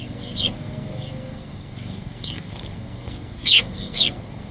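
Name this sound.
songbird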